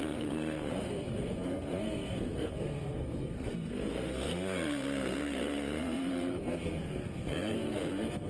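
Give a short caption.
Motocross bike engine at race pace.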